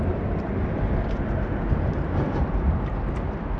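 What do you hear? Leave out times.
Steady low rumble of traffic on the bridge overhead, with a few faint ticks over it.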